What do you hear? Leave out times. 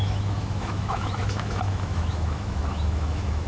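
Two Central Asian Shepherd dogs play-wrestling on grass, making scattered short sounds over a steady low hum.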